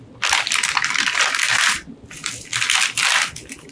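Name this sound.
plastic bag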